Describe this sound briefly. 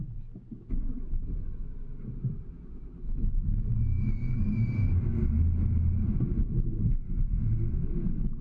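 Toyota FJ40 Land Cruiser's engine working hard as the truck crawls up a rock ledge.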